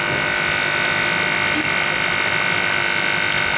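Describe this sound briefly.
Hot semolina and ghee sizzling steadily in a frying pan as sugar syrup is poured in and stirred with a metal spoon, over a steady hum.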